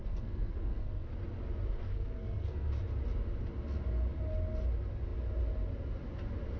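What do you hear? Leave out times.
A Tigercat log loader's diesel engine and hydraulics working under load, heard from inside the cab as a steady low rumble while the boom and grapple swing logs onto a truck.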